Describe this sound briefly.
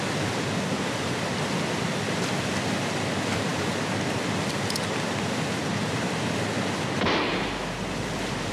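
Steady rushing of river water, an even hiss with no change in level.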